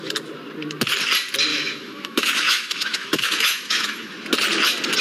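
Biathlon .22 rifles firing on the standing range: sharp single shots at irregular intervals, the loudest about a second and about three seconds in. Crowd noise swells and falls between the shots.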